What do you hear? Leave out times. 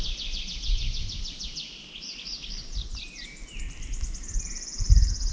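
Small songbirds singing.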